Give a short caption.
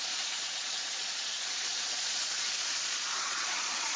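T-bone steaks sizzling in hot oil in a nonstick frying pan: a steady frying hiss that swells and eases a little, with a few brief clicks.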